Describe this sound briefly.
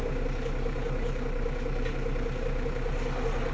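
Mercedes-Benz Citaro city bus engine idling steadily while the bus stands still, an even low rumble.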